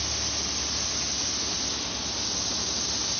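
Tractor-driven Leader wheat thresher running while bundles of cut wheat are fed into its hopper: a steady rushing hiss from the threshing drum chewing through the straw, with the tractor engine's low hum underneath.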